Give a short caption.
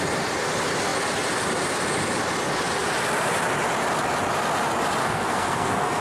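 Steady road noise of a moving vehicle heard from on board: an even rumble and hiss with no breaks.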